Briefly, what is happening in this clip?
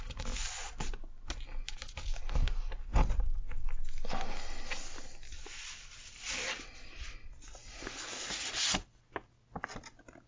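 A sheet of paper being folded and creased by hand: rustling and crinkling with sharp crackles as the folds are pressed flat.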